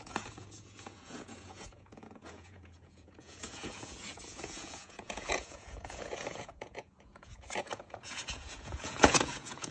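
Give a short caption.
Cardboard toy packaging being handled and opened by hand.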